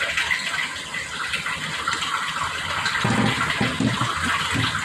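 Steady rushing background noise like running water, with a few soft low knocks between about three and five seconds in.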